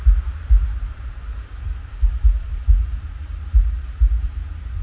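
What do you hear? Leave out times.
Wind buffeting the microphone: an irregular low rumble with uneven thuds.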